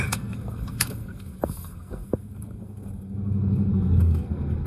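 Dodge Charger's V8 engine heard from inside the cabin, running with a low drone at low speed. It grows louder about three and a half seconds in as the car accelerates, then eases off, with a few faint clicks.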